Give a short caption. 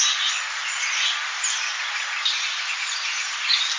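Forest ambience.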